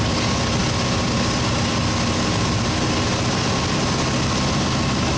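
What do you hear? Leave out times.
Single-engine light airplane's piston engine and propeller heard from inside the cabin, with wind hiss, during approach and landing.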